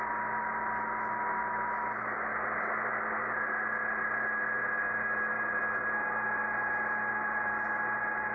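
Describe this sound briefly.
Several PSK31 digital-mode signals from the 20-metre amateur band, heard through a Tecsun PL-990x shortwave receiver in upper sideband as steady tones at different pitches over band hiss. The tones come and go independently.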